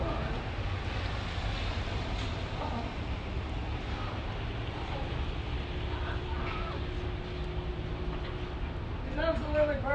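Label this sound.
wind noise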